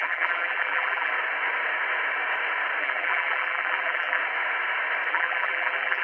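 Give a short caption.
ITT Mackay MSR-5050A shortwave receiver's speaker giving out a steady rushing hiss of static on the 160-meter band, with no voice on the frequency. The hiss holds an even level and is cut off below and above the voice range by the receiver's audio passband.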